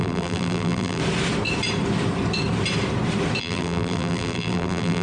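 Plastic bag rustling as it is handled, with several light clinks of cutlery on plates in the second half.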